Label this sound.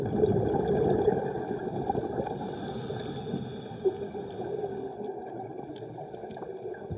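water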